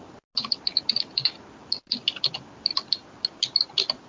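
Computer keyboard typing: quick, irregular keystrokes as a message is typed into a video call's chat, picked up by the call's microphone with two brief drop-outs to silence.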